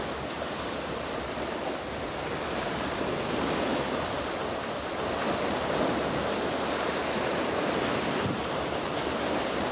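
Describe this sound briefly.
Rough sea surf and wind: a steady rushing wash of breaking waves, with wind buffeting the microphone.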